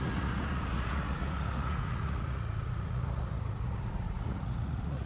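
Steady road noise from a moving vehicle: engine drone and rushing wind, without letup.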